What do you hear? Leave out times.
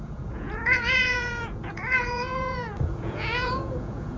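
Domestic cats meowing: two long, loud meows.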